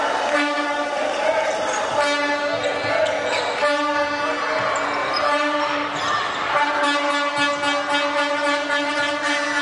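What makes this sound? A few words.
horn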